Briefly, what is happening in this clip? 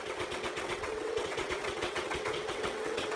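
Two Nerf Rival Nemesis blasters, one on the Rival battery pack and one on a 3S LiPo, firing full-auto together. The flywheel motors whine steadily.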